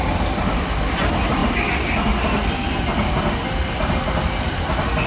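JR commuter electric train pulling out of a station platform and gathering speed, its cars rumbling past steadily.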